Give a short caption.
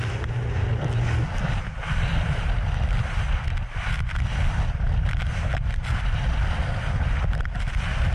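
Water rushing and spraying along the hull of a small powerboat driving through rough, choppy seas, with wind buffeting the microphone and scattered sharp knocks of waves against the hull.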